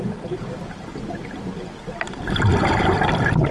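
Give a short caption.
Scuba diver's exhaled regulator bubbles rumbling and gurgling underwater, muffled.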